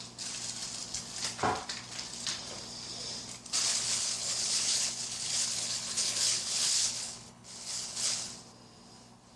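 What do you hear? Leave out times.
Cardboard shipping box and packing being handled.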